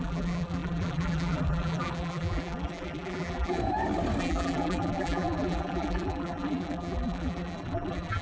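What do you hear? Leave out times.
An articulated Mercedes-Benz Citaro city bus driving past.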